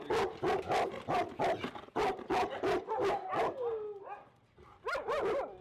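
A dog barking rapidly and repeatedly, about three barks a second, then breaking off into whines near the end.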